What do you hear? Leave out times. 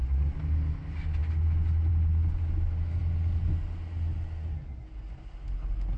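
Ford Super Duty dually pickup with a Power Stroke diesel, heard from inside the cab as it drives off.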